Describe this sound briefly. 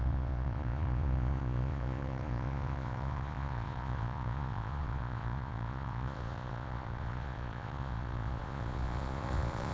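Highway traffic with heavy diesel trucks passing.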